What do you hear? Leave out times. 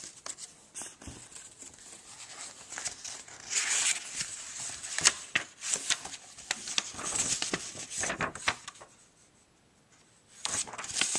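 Origami paper rustling and crinkling as hands fold and crease it, in several spells of dense crackly rustling with quieter gaps between.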